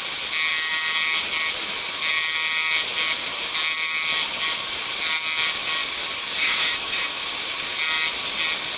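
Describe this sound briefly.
Harbor Freight mini-mill spindle running with a steady high whine.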